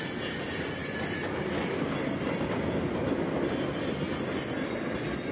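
Freight train's louvre-van wagons rolling past on the track: a steady, loud rumble and rattle of steel wheels on rail as the last wagons go by.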